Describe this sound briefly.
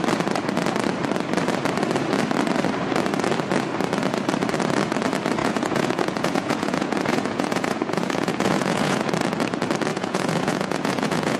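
Aerial fireworks bursting in a dense, unbroken barrage of rapid bangs, one on top of the next.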